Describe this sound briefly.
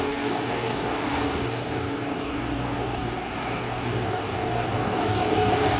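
Liebherr LC 502 CNC gear hobber cutting a gear.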